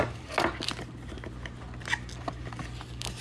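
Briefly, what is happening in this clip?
Cardboard box packaging and a foam insert being handled: scattered clicks and taps.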